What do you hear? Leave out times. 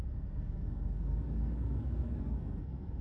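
Mercedes-Benz Actros truck's diesel engine running low and steady, heard from inside the cab.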